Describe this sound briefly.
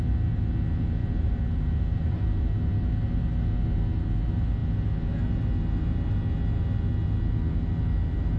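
Boeing 737-800 cabin noise in the climb, heard from a forward seat: a steady roar of the CFM56 turbofan engines and rushing airflow, with a few faint steady tones above it.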